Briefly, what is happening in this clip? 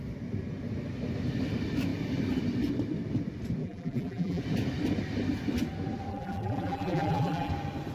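Double-deck regional electric multiple-unit train rolling past along the platform, its wheels clicking over rail joints.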